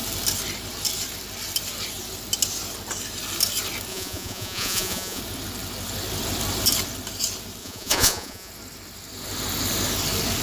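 Spatula stirring potatoes and masala in a pan, scraping and tapping against the metal every half second or so over the sizzle of hot oil and just-added water: the stage where water goes in to make a gravy. A loud knock about seven and a half seconds in, then a brief quieter spell before the sizzle comes back up.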